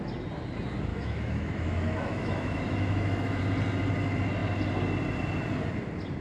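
A motor vehicle's engine running, growing louder about two seconds in and easing off near the end.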